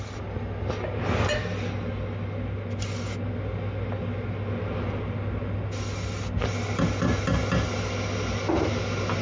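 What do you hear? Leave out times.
A wooden spoon scrapes and knocks tomato pasta sauce out of a glass jar into a cooking pot.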